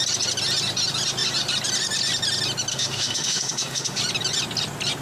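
A colony of sociable weavers chattering at their communal nest: a dense stream of short, high chirps from many birds at once.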